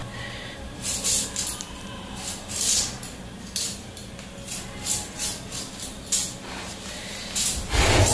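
Kohlrabi being pared on a bonti, a fixed curved blade: short, quiet scraping and slicing strokes every second or so as the skin is cut away. About seven and a half seconds in, a louder handling noise with a dull thump lasts about a second.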